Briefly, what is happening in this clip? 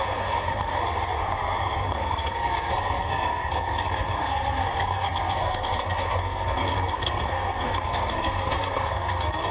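Off-road race truck driving at speed on a dirt track, its engine running with a steady loud drone whose pitch rises and falls a little, heard from inside the open, netted roll-cage cab.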